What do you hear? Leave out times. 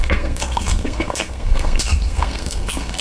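Close-miked eating by hand: chewing and wet mouth smacks, with many short clicks and small knocks of fingers and food against the table and bowl.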